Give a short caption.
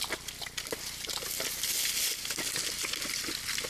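Red deer moving through a mud wallow: hooves slapping and splashing in wet mud, heard as many scattered short clicks and splashes.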